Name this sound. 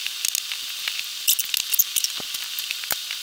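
clicks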